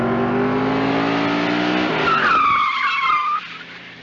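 Car engine revving with its pitch slowly rising, then tyres screeching for about a second before the sound fades away.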